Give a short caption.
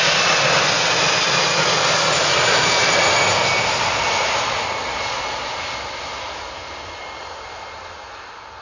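Airbus A320-214's twin CFM56 jet engines at takeoff thrust as the airliner rolls down the runway past the listener.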